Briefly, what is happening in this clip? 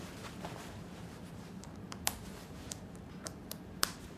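Cloth rustling and a few small sharp clicks as a lab coat is pulled on and fastened.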